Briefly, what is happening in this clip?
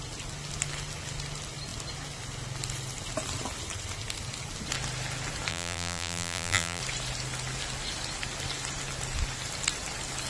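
Flour-coated chicken fillets and sliced vegetables sizzling on a flat steel griddle over a wood fire: a steady, faint hiss with scattered small pops and crackles.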